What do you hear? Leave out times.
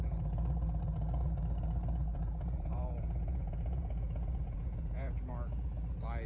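2022 Harley-Davidson Street Glide Special's Milwaukee-Eight 114 V-twin idling steadily through its aftermarket exhaust pipes, with no revving.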